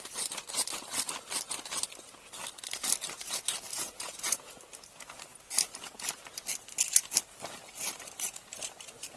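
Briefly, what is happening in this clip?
Ice screw being twisted by hand into waterfall ice.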